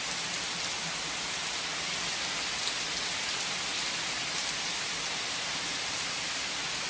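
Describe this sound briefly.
Heavy rain falling steadily: an even hiss that never lets up, with now and then a single louder drop.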